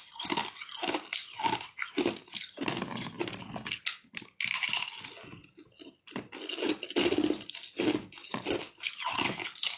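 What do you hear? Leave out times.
Hard blue-dyed ice being bitten and chewed: a dense, irregular run of crisp crunches and cracks with a few short pauses.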